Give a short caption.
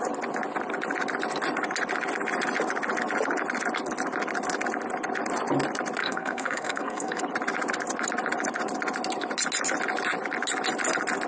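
Close-up eating sounds: chewing and a metal fork clicking and scraping on a plate, in scattered short clicks with a few louder ones, over a faint steady hum.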